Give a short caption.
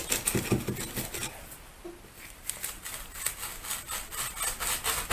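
A thin hand-held bit twisted into lath-and-plaster, scraping and grinding faintly in many quick repeated strokes as it bores small holes along a crack.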